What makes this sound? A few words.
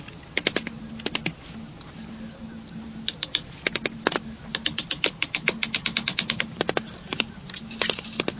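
knife chopping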